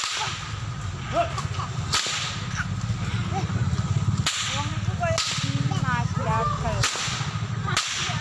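Long pecut whips being cracked, about six sharp cracks spaced a second or two apart.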